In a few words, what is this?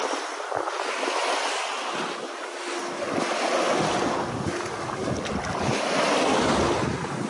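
sea waves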